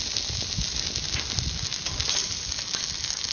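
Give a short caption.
Chicken thighs sizzling on a wire grill over a wood fire, their fat dripping into the flames: a steady sizzle with scattered crackles.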